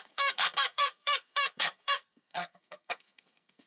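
Grey domestic geese honking in a rapid run of short calls, about four a second, tailing off into a few softer calls about three seconds in.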